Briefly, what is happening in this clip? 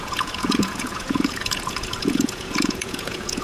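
Water heard with the microphone under water: irregular bubbling and gurgling, with many scattered sharp clicks.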